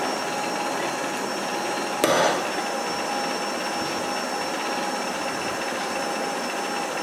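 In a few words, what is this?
anvil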